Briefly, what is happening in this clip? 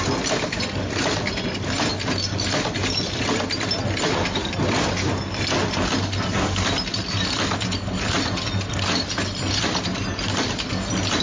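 Small metal bulb-holder shells clinking and jangling as they are stirred around in a sheet-metal feed tray, over the steady rapid clatter and low hum of the bulb-holder making machine running.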